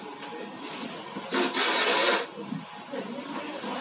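Play parachute fabric rustling as it is gathered and handled on the floor: one short rustle of under a second, about halfway through.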